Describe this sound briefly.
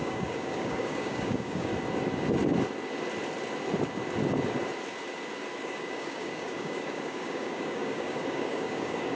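Long Island Rail Road diesel train led by a DM30AC locomotive running.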